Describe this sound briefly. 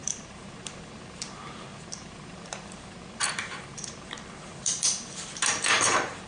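Plastic Lego pieces handled and pressed together on a wooden table: scattered light clicks.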